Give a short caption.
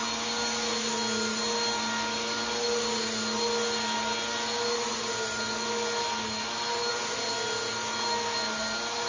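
Bissell PowerForce Compact upright vacuum cleaner running on carpet: a steady motor hum and whine over the rush of air, with no change in speed.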